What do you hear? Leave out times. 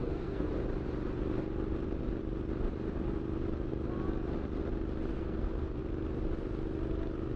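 Triumph Street Scrambler 900's parallel-twin engine running through an aftermarket Zard exhaust at steady cruising revs.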